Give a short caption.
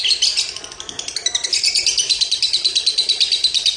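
Male masked lovebird singing a long, unbroken run of rapid high chattering notes, the long chatter that lovebird keepers call 'ngekek panjang'.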